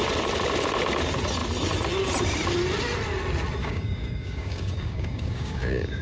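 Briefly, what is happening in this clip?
Castle Copperhead10 brushless motor of an RC rock crawler whining up and down in pitch with the throttle as the truck works up wet, muddy rock, with drivetrain and tire scrabbling noise; the tires are losing grip in the mud.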